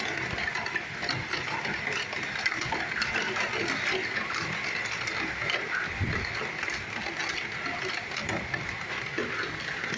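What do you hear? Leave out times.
Heavy rain falling in a steady, dense patter of drops.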